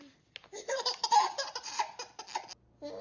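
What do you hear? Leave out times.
Baby laughing.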